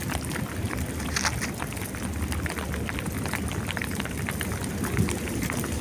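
Rain pattering, many small scattered drop ticks over a steady hiss, with wind rumbling on the microphone.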